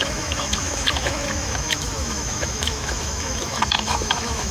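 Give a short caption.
Steady, high-pitched drone of insects, broken by a few sharp clicks and taps.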